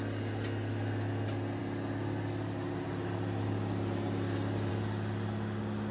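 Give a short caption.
Volvo FH 540's straight-six diesel engine pulling a heavy two-trailer tipper combination away at steady revs.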